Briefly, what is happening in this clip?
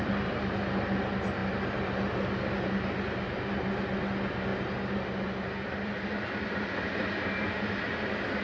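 Canadian Pacific freight train passing: diesel locomotive engines running with a steady low hum over the continuous rumble of the wagons on the rails.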